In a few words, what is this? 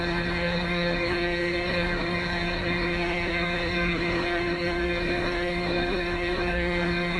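model airplane engine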